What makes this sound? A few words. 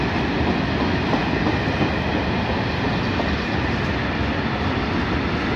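freight train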